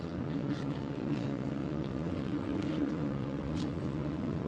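A steady mechanical drone from a running motor, holding an even pitch with a few faint clicks over it.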